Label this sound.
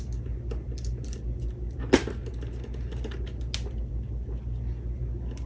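electric screwdriver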